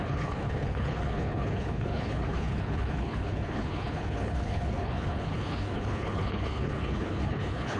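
Steady low rumble of foundry hall machinery, with a faint steady whine over it.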